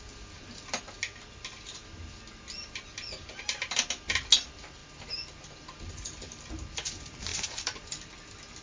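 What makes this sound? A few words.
hand tools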